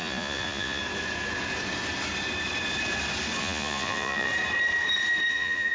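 Freight train hopper cars rolling past close by: a steady rumble of steel wheels on rail with a continuous high-pitched squeal from the wheels on the curving track. The squeal grows stronger near the end.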